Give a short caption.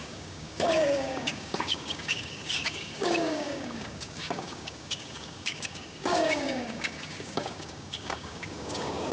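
Tennis rally.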